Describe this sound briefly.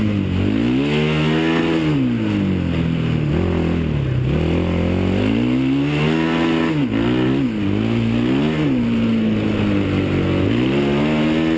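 Dinli 450cc ATV's single-cylinder four-stroke engine being ridden hard.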